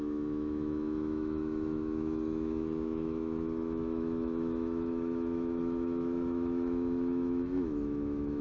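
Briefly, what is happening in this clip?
Honda motorcycle engine running under throttle at highway speed.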